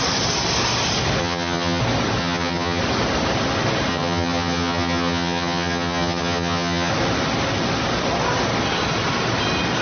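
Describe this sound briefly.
Mori Seiki ZT1500YB CNC lathe running.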